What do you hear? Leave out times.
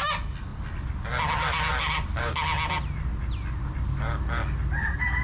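Domestic geese honking over and over, with ducks among them, and many short crackles as the birds move through dry leaf litter.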